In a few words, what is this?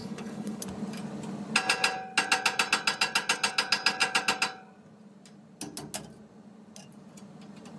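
ratchet wrench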